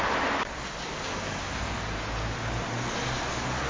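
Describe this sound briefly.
Electric city tram running past at close range: the rush and rumble of its wheels on the rails.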